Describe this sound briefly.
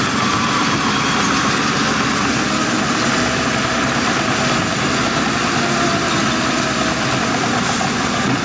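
Diesel engines of bulldozers and dump trucks running together at an earthmoving site, a steady mechanical drone.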